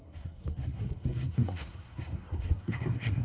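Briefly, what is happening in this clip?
Boston terrier puppy panting and snuffling while it plays with toys, with irregular scuffles and knocks from its paws and the toys.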